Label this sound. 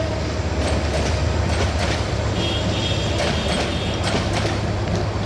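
train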